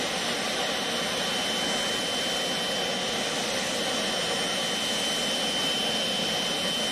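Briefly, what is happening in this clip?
Boeing 777 freighter's jet engines running at taxi power as it rolls closer.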